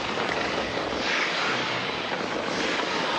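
Ice hockey skates carving and scraping on rink ice, with two louder scrapes in the middle, over a steady hiss.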